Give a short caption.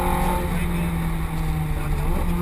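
Ferrari F430 Scuderia's V8 engine heard from inside the cabin under hard acceleration.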